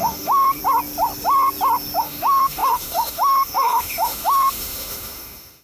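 Meerkat alarm calls, a rapid run of short calls at about four a second, some rising and some with a falling hook: the call that means a bird of prey approaching fast. The calls stop near the end and the sound fades out.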